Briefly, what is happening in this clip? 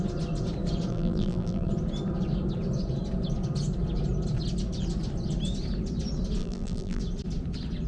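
Small birds chirping in the park trees, with the steady crunch of footsteps on a dirt path as someone walks along it.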